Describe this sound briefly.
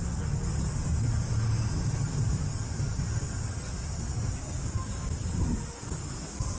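Insects chirring steadily in a high, continuous drone, with a low uneven rumble underneath.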